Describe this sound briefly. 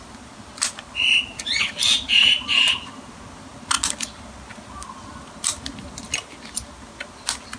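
Steel scissors snipping off the loose ends of a woven ribbon.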